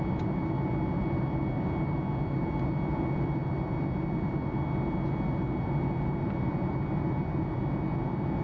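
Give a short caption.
Cabin noise of a Boeing 737 MAX 8 in climb, heard from a window seat beside the engine: the CFM LEAP-1B turbofan's steady low rumble and rush of air, with a thin steady whine on top.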